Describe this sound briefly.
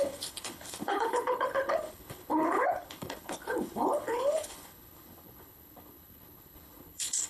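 A young puppy whining in several short rising and falling whines.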